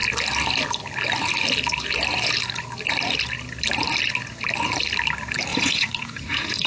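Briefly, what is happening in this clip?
A water whirlpool swirling and draining down a hole in a tank.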